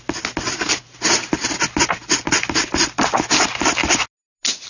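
A pen sketching quickly on paper: a dense run of short, irregular scratching strokes that stops abruptly about four seconds in, followed by a couple of brief strokes.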